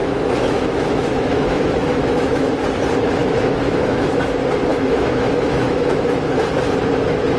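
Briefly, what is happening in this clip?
Container freight train's wagons rolling over the rails and a steel truss bridge.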